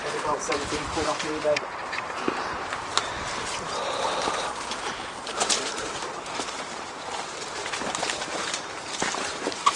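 Footsteps pushing through dense, overgrown undergrowth: leaves rustling and twigs cracking, with sharp snaps about two and a half and five and a half seconds in.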